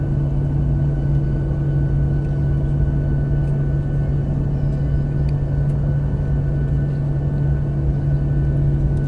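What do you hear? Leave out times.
Airliner cabin noise in flight: a steady, unchanging drone of engines and airflow, a deep hum with a few fainter steady tones above it.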